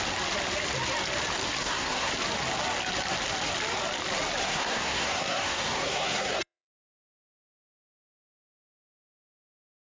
Albert Park Centre
Sounds of a fountain as auckland uni students celebrate their graduation